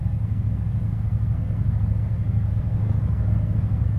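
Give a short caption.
Diesel-electric locomotives, an EMD GP9 leading two six-axle units, working under load as they crawl a train up out of a coulee: a steady low engine drone that grows slowly louder as they approach.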